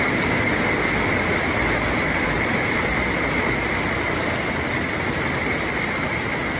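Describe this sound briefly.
Heavy rain pouring steadily onto leafy trees: an even hiss.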